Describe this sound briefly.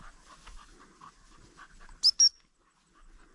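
Working cocker spaniel panting and moving through tussock grass.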